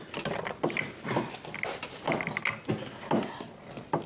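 Exposed clutch basket and gears of a Kawasaki KX250 clicking and clacking as the drive sprocket is turned by hand. A handful of separate sharp metallic clicks, each ringing briefly.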